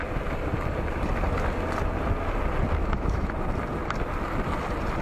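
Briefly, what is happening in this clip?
Wind rushing over the microphone with the steady low rumble of a Maruti Suzuki Zen car driving along the road, slowly getting a little louder.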